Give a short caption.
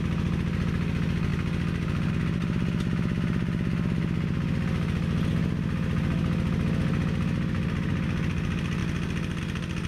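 Engine of a homemade minitractor, built from a walk-behind tractor, running steadily under load as it pulls three cultivator tines through the soil. Its pitch wavers only slightly.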